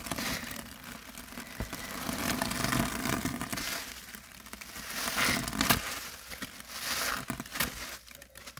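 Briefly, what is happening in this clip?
A wet, soapy foam sponge squeezed and wrung over and over by gloved hands, each squeeze a swell of wet squelching with sharp little clicks and pops, with water running off it.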